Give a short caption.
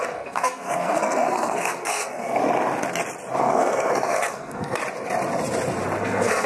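Skateboard wheels rolling on the concrete of an empty pool bowl.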